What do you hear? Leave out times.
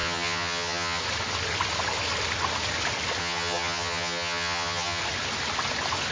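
Small waterfall and stream running over rocks: a steady rush and splash of water.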